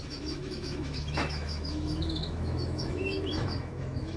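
Racing pigeons cooing in low, wavering notes, with quick high chirps from other birds over them and one sharp click about one and a half seconds in.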